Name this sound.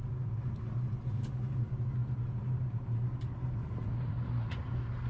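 boat engine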